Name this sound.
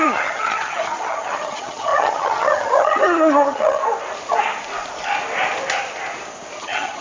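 dog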